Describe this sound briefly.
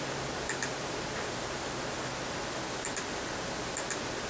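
Three computer mouse clicks, each a quick press-and-release pair, over a faint steady hiss.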